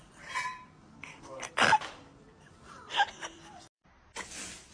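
A Siamese cat crying out in short yowls, twice, with the two loudest cries about a second apart. The sound drops out briefly near the end and a short hiss follows.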